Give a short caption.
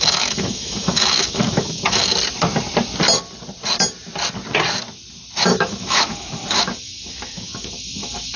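Socket ratchet wrench clicking in several runs of rapid clicks with pauses between, as the nut on a riding mower's deck pulley is worked off.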